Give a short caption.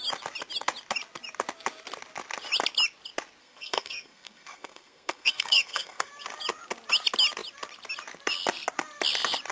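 Guinea fowl keets pecking grain crumble from a hand and a feed pan: rapid sharp taps of beaks on the feed, with high squeaky cheeps now and then.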